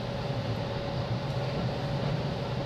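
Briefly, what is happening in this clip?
JR East 205 series 0 electric multiple unit running, heard from aboard the train: a steady rumble of wheels on rail and motor noise.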